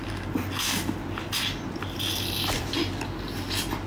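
Wet sucking and slurping as the meat is drawn out of a cooked lobster tail shell, in several short hissing slurps, close to the microphone.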